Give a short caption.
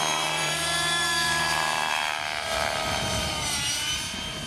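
Radio-controlled model helicopter flying aerobatics: its small engine and rotor whine continuously.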